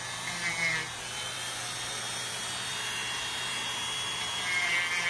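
Handheld electric rotary tool with a small sanding bit, running steadily while it grinds down toenails. A few short louder passes come as the bit works the nail.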